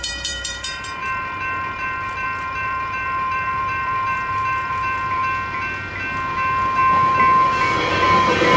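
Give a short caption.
Diesel-hauled bilevel commuter trains passing.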